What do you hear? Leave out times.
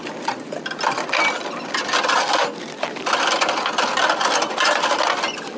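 Homemade sheet-metal can stove being handled and folded up: scattered light metal clinks, scrapes and knocks as its legs and panels are moved.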